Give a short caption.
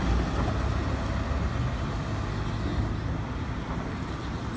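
City transit buses running in street traffic.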